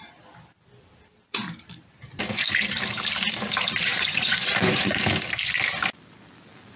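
Kitchen tap running and splashing onto eggs being washed by hand in a plastic bowl in a stainless steel sink. The water starts about two and a half seconds in and cuts off suddenly near the end.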